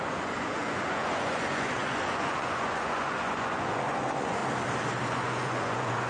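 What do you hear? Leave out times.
The last cars of an electric multiple-unit train running over a viaduct.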